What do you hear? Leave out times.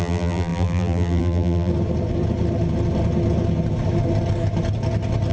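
LS1 V8 idling steadily through an exhaust fitted with a DMH electric cutout.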